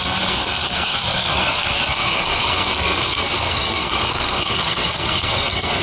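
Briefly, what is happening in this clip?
Low steady hum of a model monorail's small electric drive running along its beam track.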